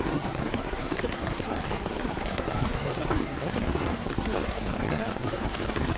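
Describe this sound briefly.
Heavy downpour: dense, steady rain falling on flooded paving and road, a continuous hiss full of tiny drop ticks.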